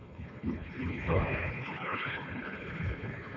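Large truck with a long box trailer driving past close by, its engine rumble and tyre and road noise swelling about a second in, then slowly fading as it moves away.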